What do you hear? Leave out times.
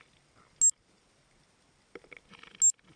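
Scuba diver breathing through a regulator underwater: about four breaths, each a burst of hissing intake and bubbling exhaust, with quiet pauses between.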